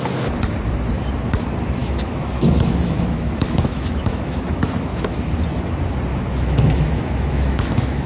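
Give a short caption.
Basketball bouncing on a hard outdoor court.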